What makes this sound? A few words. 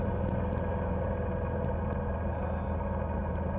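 golf cart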